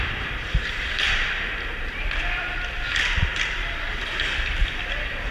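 Ice hockey game on an indoor rink: skates scraping the ice, with several sharp clacks of sticks and puck and a few dull thumps, under a steady rink hiss and faint distant voices.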